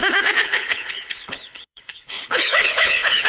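Rapid high-pitched laughter in two runs with a short pause between, opening on the tail of a loud thump.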